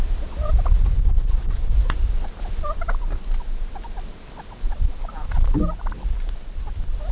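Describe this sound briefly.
Chickens and turkeys clucking and calling now and then.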